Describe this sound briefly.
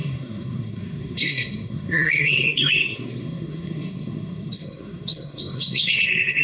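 White-rumped shama singing.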